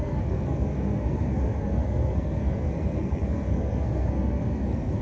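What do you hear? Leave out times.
Inside a Shinkansen passenger car as the train pulls away and gathers speed: a steady low rumble of the running gear.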